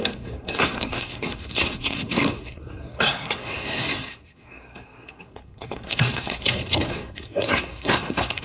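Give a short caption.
Rolling pizza-cutter wheel slicing through a baked pizza crust, crackling and scraping against the metal pizza pan. It comes in several passes with short pauses between the cuts.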